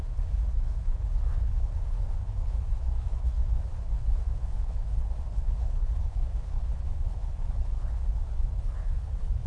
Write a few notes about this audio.
23:00 Berlin, Buch, Mittelbruch / Torfstich 1